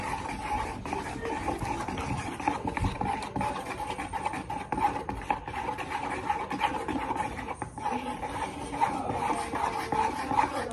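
Scratching and rubbing with small clicks from a slime mixture being stirred in a plastic bowl while a plastic bag of green ingredient is squeezed into it, over a steady faint hum.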